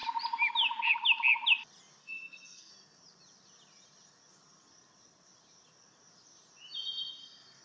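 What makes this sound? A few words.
starling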